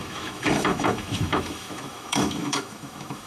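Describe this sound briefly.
Scattered clicks and light knocks of hands working the wiring in a furnace's control compartment, pushing an insulated quarter-inch spade connector onto the spark terminal of the ignition control board.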